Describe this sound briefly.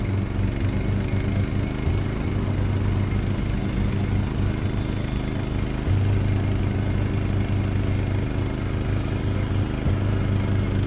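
Woodland Mills HM126 bandsaw mill running steadily, its gas engine driving the band blade through a pine log.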